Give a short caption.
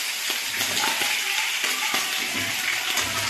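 Chopped garlic and onion sizzling in hot oil in a wok, a steady frying hiss with a few short taps and scrapes of the cooking utensils.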